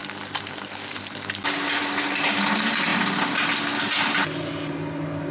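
Eggs frying in oil in a pan: a crackling sizzle full of fine spits and pops. It grows louder about one and a half seconds in and drops away sharply about a second and a half before the end.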